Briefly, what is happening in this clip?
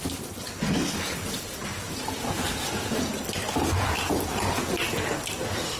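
Hand-eating of rice with dal from metal plates: wet squelching as fingers mix and squeeze the rice, with chewing and lip-smacking.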